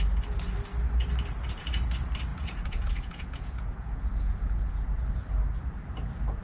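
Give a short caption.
Ratchet wrench clicking in quick runs as nuts are run down onto the carburetor spacer studs.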